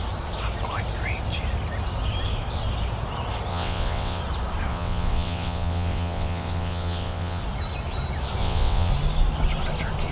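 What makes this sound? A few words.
turkey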